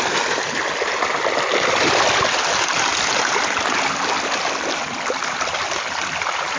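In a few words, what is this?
fish splashing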